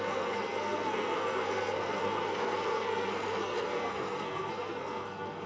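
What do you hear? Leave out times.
Radial arm drill running steadily, spinning a spiral reamer used to ream a forklift axle's king-pin bearing hole back to size.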